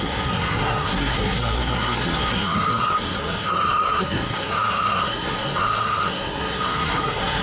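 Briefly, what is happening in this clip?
A GMC medium-duty cab-and-chassis truck's engine running.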